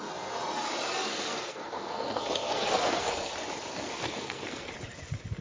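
Big tyres of a 1/10-scale electric RC crawler truck crunching and scraping over frozen gravel and dirt as it drives close by and then climbs a hill, swelling twice and then fading. Wind begins to buffet the microphone near the end.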